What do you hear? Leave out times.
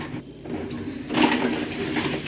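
An indistinct voice without clear words, over frequent knocks and rustling from items being put into a refrigerator.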